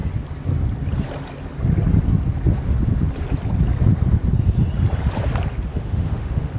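Wind rumbling on the microphone over shallow saltwater lapping and sloshing, with a few soft splashy swishes of water.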